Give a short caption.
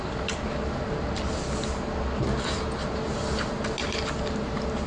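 Eating sounds: metal chopsticks clicking and tapping against a plate of tangsuyuk (battered sweet-and-sour pork) in short irregular ticks, with chewing, over a steady background hum.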